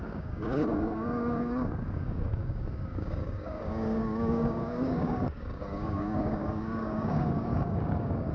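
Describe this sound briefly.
Honda CR125 two-stroke single-cylinder motocross engine revving hard in repeated bursts, the pitch climbing through each burst and falling away as the throttle shuts, about half a dozen times. A few sharp knocks come in between.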